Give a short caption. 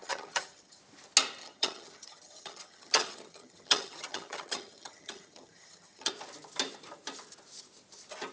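Rusty steel automatic-transmission cooler lines being twisted and pulled out by hand, clanking, ticking and scraping against the truck's undercarriage in an irregular string of metal knocks and rattles.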